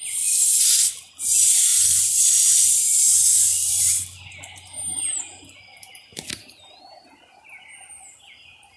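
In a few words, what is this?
hose spray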